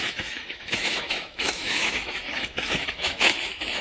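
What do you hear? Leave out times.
Footsteps of a dog and a person crunching and rustling through deep dry fallen leaves, in quick, uneven strides.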